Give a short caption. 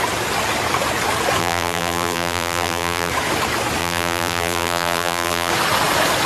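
Shallow jungle stream running over rocks.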